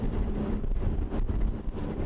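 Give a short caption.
Wind buffeting the microphone on the open deck of a moving Emerald-class harbour ferry, over the steady hum of the ferry's engines.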